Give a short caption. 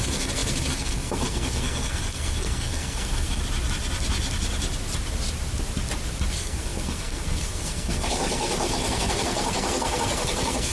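Pencil scratching on paper as a sketch is drawn and shaded.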